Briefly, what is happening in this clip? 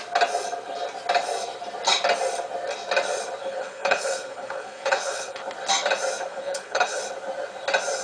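Restored 1896 T. Melvin town-gas engine, a horizontal single-cylinder stationary engine of about 2 horsepower, running slowly at around 120 revs.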